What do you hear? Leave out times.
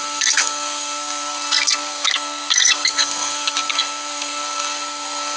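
A series of short, sharp rising squeaks from working the transmission fluid fill pump and hose, over a steady hum.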